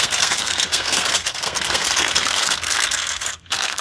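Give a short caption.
Aluminum foil crinkling and crackling as it is folded over and rolled shut to seal a foil-packet meal.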